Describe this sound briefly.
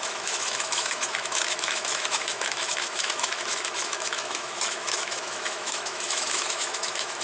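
Small plastic spoon scraping and clicking against a plastic candy-kit tray as powdered candy mix and water are stirred into a paste: rapid, irregular small clicks.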